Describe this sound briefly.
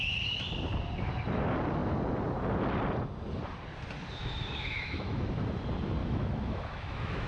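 Indoor go-kart at racing speed, heard from onboard: its tyres give short high squeals through the corners, several times, over a steady rush of wind on the microphone and the kart's motor.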